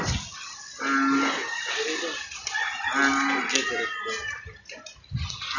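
An animal calling repeatedly: three short calls about two to three seconds apart, with a sharp knock right at the start.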